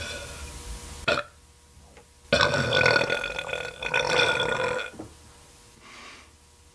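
A woman burping: a long burp lasting about a second and a half, a short sharp one just after, then a second long, loud burp of about two and a half seconds, trailing off quietly.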